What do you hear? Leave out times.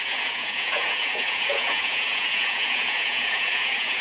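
Potato wedges and chopped onion frying in hot oil in a wok, a steady sizzle.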